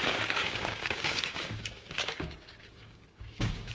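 Aluminium foil takeout wrapping crinkling and rustling as it is pulled open by hand, fading after about two seconds. A short dull thump comes near the end.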